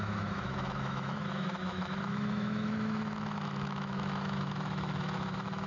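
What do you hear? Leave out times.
SK450 dead-cat quadcopter's brushless motors and propellers buzzing, picked up by the camera on board.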